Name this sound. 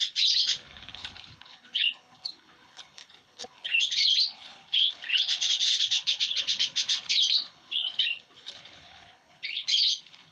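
lovebird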